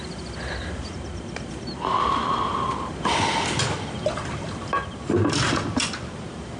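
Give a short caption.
Soft household sounds in a small room.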